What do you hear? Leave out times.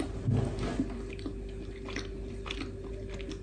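A person chewing a mouthful of brioche close to the microphone: faint, soft mouth sounds and small clicks.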